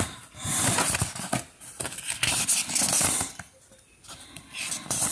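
A picture book being opened and its pages turned: faint paper rustling, with two sharp clicks in the first two seconds.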